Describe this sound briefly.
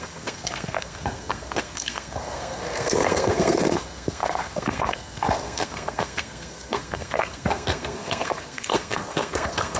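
Close-miked eating of cold noodles and kimchi: repeated crunching bites and chewing.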